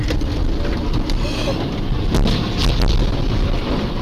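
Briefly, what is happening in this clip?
Loud rumble of a car at highway speed heard from inside the cabin, with several sharp knocks as it drives into a thick cloud of dust and debris.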